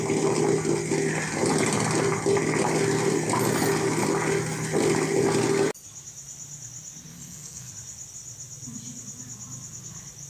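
Eggs boiling in a pot of water, bubbling and crackling at a full boil. About six seconds in this cuts off abruptly to a much quieter background: a faint high, evenly pulsing chirp over a low hum.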